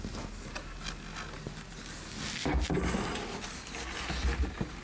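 Knocks and scrapes of a wooden model railway baseboard section being lifted out and handled, the loudest bump about two and a half seconds in and smaller knocks near the end.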